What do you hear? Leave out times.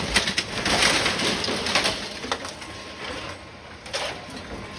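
A John Deere excavator tearing into a school bus body: sheet metal and frame crunching, scraping and tearing over the steady run of the excavator's engine.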